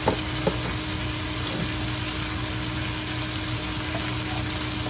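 Onions, tomato and ginger and cumin pastes sizzling steadily in oil in a frying pan, with two short clicks near the start.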